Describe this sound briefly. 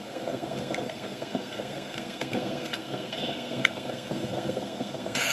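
Open flames burning a pile of rubber-soled sneakers and fabric, crackling and popping over a steady low rush.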